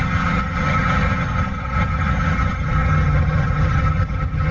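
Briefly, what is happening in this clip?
Honda VFR800 VTEC's V4 engine running steadily under way on the open road, with a constant low rush of wind noise.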